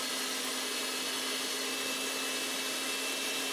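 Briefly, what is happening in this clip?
Electric hand mixer running steadily, its twin beaters whipping egg whites and sugar to a foam in a glass bowl.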